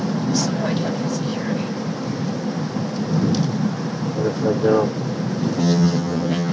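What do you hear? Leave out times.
Steady low rumble of road and engine noise inside a moving car's cabin, with scattered light clicks and knocks and faint, indistinct voices at times.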